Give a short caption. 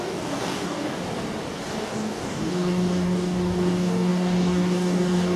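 Steady rush of wind and sea.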